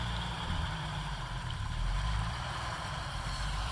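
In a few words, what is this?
jeep engine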